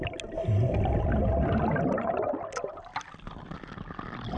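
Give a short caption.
Scuba diver's breathing heard underwater.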